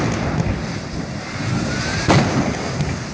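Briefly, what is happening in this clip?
Gas tanks exploding in a fire.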